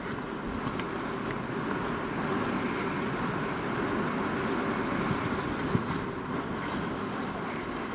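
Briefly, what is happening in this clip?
Skis sliding and scraping over snow on a downhill run, with wind buffeting the microphone and several sharp knocks along the way.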